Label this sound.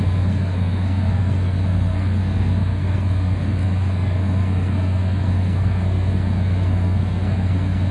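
machine hum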